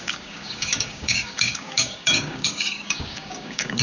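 Metal spoon clinking and scraping against a ceramic plate, about ten short irregular clinks as porridge is scooped up.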